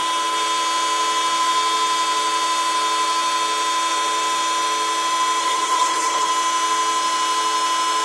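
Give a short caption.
Denn RPI 300 CNC hydraulic spinning lathe running a cycle.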